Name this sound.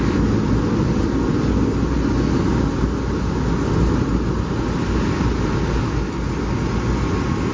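jet engine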